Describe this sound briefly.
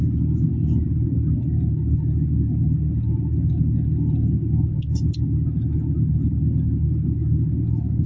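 Vehicle engine droning steadily from inside the cab while driving.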